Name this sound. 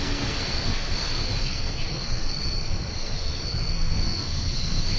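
insects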